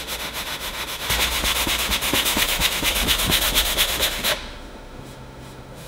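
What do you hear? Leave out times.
Bristle paintbrush scrubbing oil paint onto canvas in rapid back-and-forth strokes.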